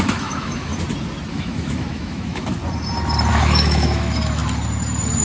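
Miniature ride-on train running along its narrow-gauge track, a steady low rumble that swells about three and a half seconds in.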